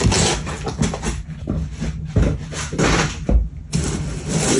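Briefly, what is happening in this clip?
Paper certificates being handled and swapped, rustling and sliding in short irregular bursts with a few light clicks.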